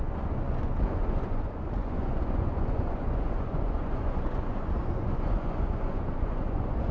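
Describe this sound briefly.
Steady wind rush on the microphone over the low rumble of a Honda Forza 350 scooter riding at road speed.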